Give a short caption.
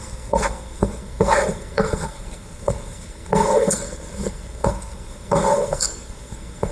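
Wooden spoon knocking against the side of a metal pot and scraping through sticky, half-melted mini marshmallows.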